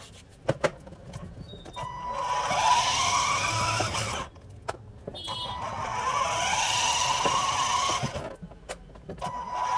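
A 12 V battery-powered ride-on toy quad bike driving in three bursts: its electric drive motors and gearboxes whine, rising and falling in pitch, while its plastic wheels roll over the tiled floor. There are two sharp clicks about half a second in.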